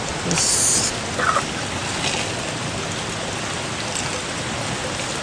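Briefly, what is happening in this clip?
Water running from a dragon-head spout into the stone basin of a shrine purification fountain: a steady splashing trickle.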